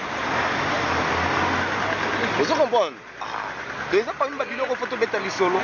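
A road vehicle driving past close by, a steady rush of engine and tyre noise with a low rumble that dies away about three seconds in. Speech follows.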